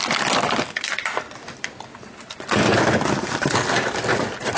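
Plastic toy packaging crackling and crunching as a Shopkins blister pack is torn open, in two spells with a quieter gap between.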